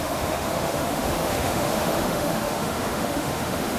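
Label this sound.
sea waves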